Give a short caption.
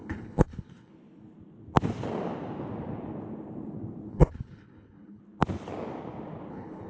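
Consumer aerial fireworks fired a few feet away.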